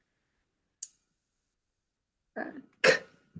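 A woman's voice making a few short, clipped sounds, beginning about two and a half seconds in: a teacher sounding out a single phonogram for dictation.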